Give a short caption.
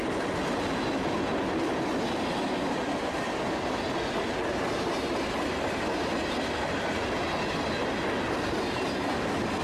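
Freight cars of a long manifest train rolling past close by: tank cars, hoppers and lumber flatcars, with a steady, loud rush of steel wheels on the rail.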